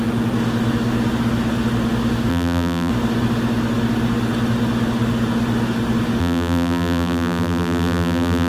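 Steady low hum in the room, two constant low tones over a faint even hiss, unchanging throughout.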